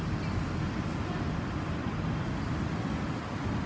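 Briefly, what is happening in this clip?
Road traffic on a wide multi-lane city street: a steady hiss of passing cars.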